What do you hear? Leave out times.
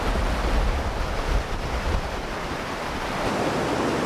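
Fast-flowing mountain stream rushing over rocks: a loud, steady rush of water.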